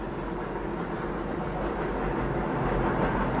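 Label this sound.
rumble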